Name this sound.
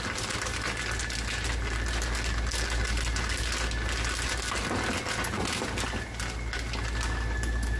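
plastic bag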